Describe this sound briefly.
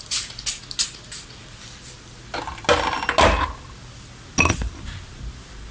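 Phone handling noise: the microphone rubbing and knocking against clothing.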